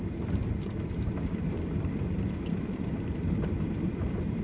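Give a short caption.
Cabin noise of a Boeing 737-800 rolling out on the runway after touchdown: a loud, steady, low rumble of tyres and the CFM56 engines as the jet slows.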